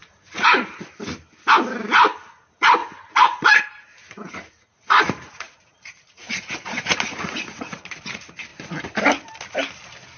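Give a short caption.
West Highland white terrier puppy barking in short, separate bursts.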